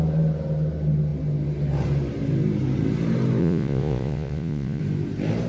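A motor vehicle's engine running close by: a loud low hum, steady at first, then shifting in pitch through the middle as if the engine is revving.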